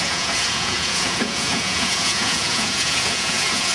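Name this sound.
steam locomotive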